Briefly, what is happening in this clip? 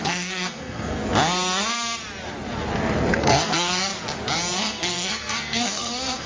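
Several 1/5-scale RC off-road racing cars' small two-stroke petrol engines revving up and down, overlapping, their pitch rising and falling over and over as they race around the track.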